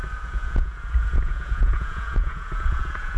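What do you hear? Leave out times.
Wind buffeting the microphone in uneven gusts, over the steady drone of a paramotor's engine and propeller.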